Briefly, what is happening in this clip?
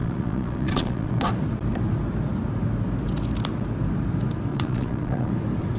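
Fabric scissors cutting through folded cotton lining fabric.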